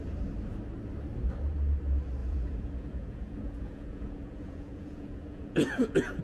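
Escalator running with a steady hum and low rumble. Near the end a person gives three quick, sharp vocal bursts, the loudest sound heard.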